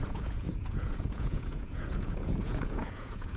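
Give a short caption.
Mountain bike clattering and rattling over a rough trail: an irregular run of knocks and clicks over steady tyre and rumble noise.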